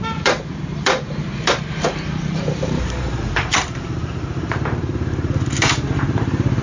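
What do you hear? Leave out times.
Steady low hum of nearby motor traffic.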